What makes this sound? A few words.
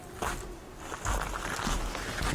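footsteps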